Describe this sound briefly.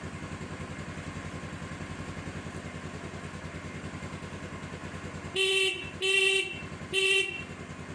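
A 1978 Yamaha SR500's air-cooled single-cylinder engine idling steadily.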